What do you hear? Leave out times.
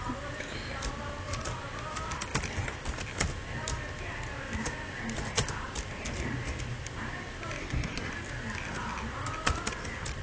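Typing on a computer keyboard: quiet, irregular keystroke clicks in short runs with brief pauses.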